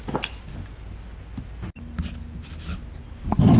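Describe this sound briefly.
Pen scratching short marks onto pine boards, with light taps and clicks of the wood pieces being handled.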